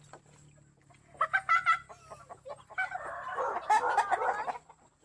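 Chickens clucking and squawking: a few short loud calls about one and a half seconds in, then a longer, busier stretch of calls from about three seconds in.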